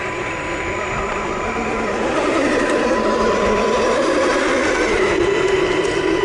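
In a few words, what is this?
RC car motor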